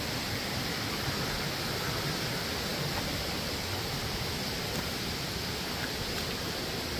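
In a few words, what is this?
waterfall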